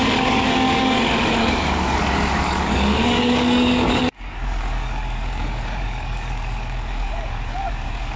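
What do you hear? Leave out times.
Diesel engines of a wheeled excavator and a tractor running at work.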